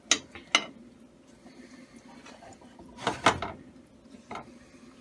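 Metal pan clanking on an electric stovetop as a whole raw chicken is handled in it: two sharp knocks near the start, a quick cluster of knocks about three and a half seconds in, and a lighter one a second later.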